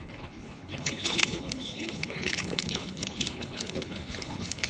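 Light crinkling and clicking of aluminium foil as pieces of marinated tuna are picked up off it, over a steady low background noise.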